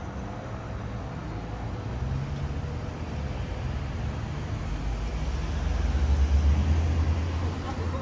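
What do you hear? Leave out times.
City street traffic noise at an intersection: a steady wash of passing vehicles.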